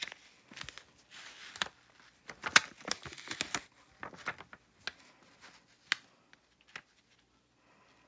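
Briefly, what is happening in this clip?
Crinkling and rustling of a plastic-backed heat-transfer vinyl sheet on fabric being handled and smoothed down, with irregular sharp clicks and taps.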